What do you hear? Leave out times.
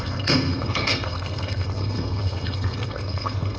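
Chicken curry simmering in a steel pan on a gas stove, a steady bubbling.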